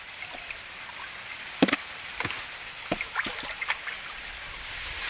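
Shallow water sloshing and splashing as someone wades and gropes by hand among palm stems, with a handful of short sharp splashes, the loudest about two seconds in.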